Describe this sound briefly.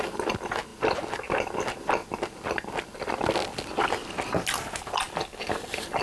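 Close-miked eating.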